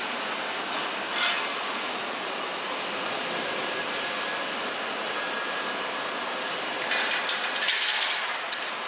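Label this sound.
hammer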